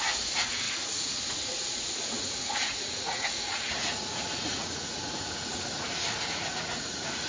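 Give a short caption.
Pottery workshop ambience: a steady high hiss that jumps up and down in level a few times, with faint light clicks and knocks of clay pots being handled on the workbench.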